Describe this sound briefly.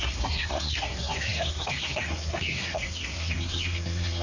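Young Aseel and Erode chicks peeping continuously: many short, high, falling peeps overlapping from several birds at once.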